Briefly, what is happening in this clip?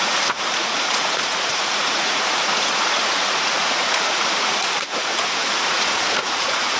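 Shallow creek water running with a steady rush, with scattered sharp knocks and clatters of bamboo poles and wood being handled and set down.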